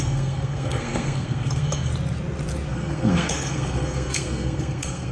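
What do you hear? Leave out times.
Metal fork clicking and scraping against a plate of pumpkin pie, in scattered short sharp clicks, over a steady low hum.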